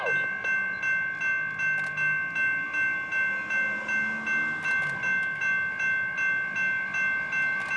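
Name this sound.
train bell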